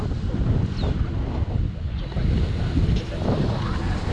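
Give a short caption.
Wind buffeting the microphone of a camera in tandem paraglider flight: a loud, rough, steady rush heaviest in the low range.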